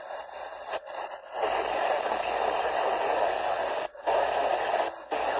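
A Midland weather radio's small speaker playing a NOAA Weather Radio broadcast, heavy with hiss and static. The sound breaks off in several brief gaps.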